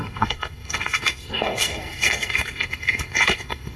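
Trading cards being handled and gathered into a stack: soft rustling and light scattered clicks, with one sharper tap about three and a half seconds in.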